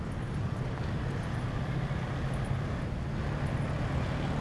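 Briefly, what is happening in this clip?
City street traffic: a steady rumble of cars and motor scooters on the road, with voices of passersby mixed in.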